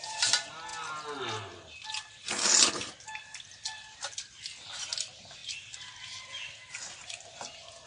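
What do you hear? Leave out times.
Scattered light clicks and clinks of a hand eating from steel and brass bowls.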